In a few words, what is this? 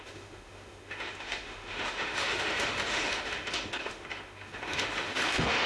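plastic wrap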